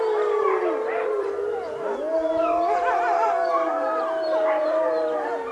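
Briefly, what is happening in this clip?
A pack of wolves howling in chorus.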